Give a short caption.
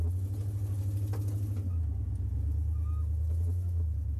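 Off-road vehicle's engine running at low revs with a loud, steady low rumble as it crawls up a steep rock climb.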